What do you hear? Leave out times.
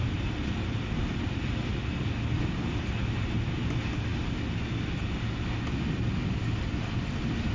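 Passenger train running at speed, heard from inside the carriage.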